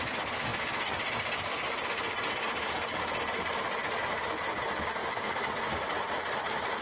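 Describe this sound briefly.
Rock-crushing plant in operation: a conveyor belt carrying crushed stone, with the loud, steady din of its rollers, motors and crushers and the rattle of rock on the belt.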